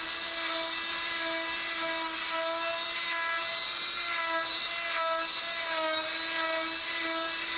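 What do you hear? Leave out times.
Oscillating plaster-cast saw running with a steady whine while cutting through a plaster leg cast.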